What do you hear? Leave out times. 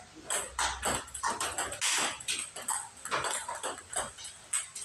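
Table tennis balls being hit in a multiball drill: a quick, irregular run of sharp clicks as the ball is fed, bounces on the table and comes off the rubber-covered paddles.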